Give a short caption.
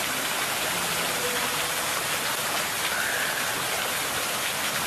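Steady rushing hiss of falling or running water, even throughout.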